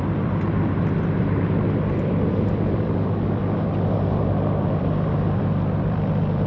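Cessna 180J Skywagon floatplane's six-cylinder Continental O-470 engine and propeller running at taxi power as it moves across the water: a steady, unchanging drone.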